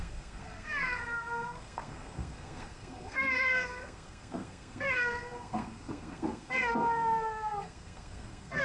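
A domestic cat meowing five times, each meow falling in pitch, as it is played like bagpipes. A click sounds at the very start, and a few faint knocks come in the middle.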